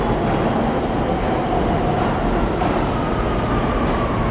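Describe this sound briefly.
NYC subway train running slowly along a station platform, its motor whine falling in pitch as it slows.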